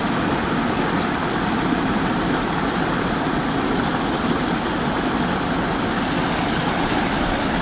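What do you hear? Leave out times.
Steady rushing hiss of a small forest stream's flowing water.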